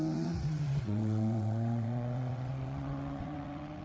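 BMW Z3 M Coupe's S52 straight-six accelerating hard past, with an upshift about a second in: the pitch drops and then climbs again more slowly in the next gear, fading a little as the car pulls away.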